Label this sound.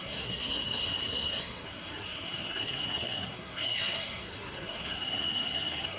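insect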